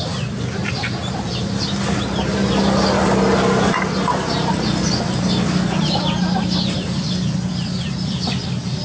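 Chickens calling in short, repeated notes over a steady low hum, with two sharp clicks about four seconds in.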